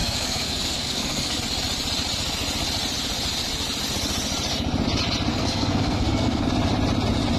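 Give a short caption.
Homemade engine-driven circular sawmill running, its blade ripping trembesi (rain tree) wood.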